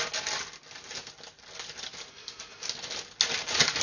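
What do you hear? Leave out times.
Thin plastic zip-lock bag crinkling and rustling as a bundle of jumper wires is pulled out of it, with a few sharp clicks.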